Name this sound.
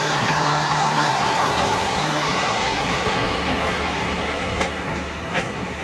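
passenger train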